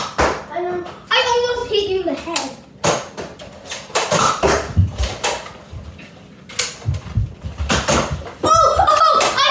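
Children shouting and squealing during a Nerf dart battle, with a scatter of sharp clicks and knocks from foam-dart blasters firing and darts striking.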